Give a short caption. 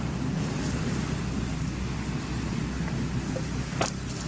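Steady low rumbling noise.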